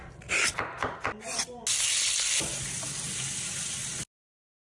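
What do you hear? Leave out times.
Kitchen sounds in several short cuts: first a run of sharp knocks and clicks.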